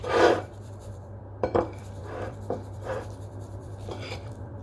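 Forks scraping and clicking on ceramic plates while grated cheese is shaken out of a paper packet, with a sharp pair of clinks a little under two seconds in. A steady low hum runs underneath.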